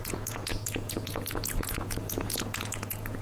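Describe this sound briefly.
Close-miked mouth sounds.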